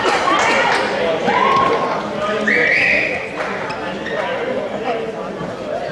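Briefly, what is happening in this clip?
Badminton rally in a large sports hall.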